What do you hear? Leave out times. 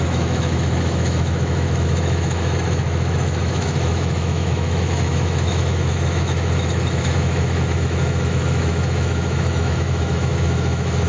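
Truck's diesel engine running steadily while cruising, a low, even drone heard from inside the cab.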